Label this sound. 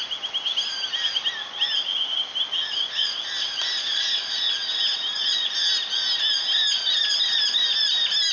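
bird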